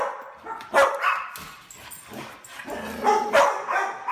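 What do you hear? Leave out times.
Dog barking repeatedly for its supper, about ten barks in irregular bunches.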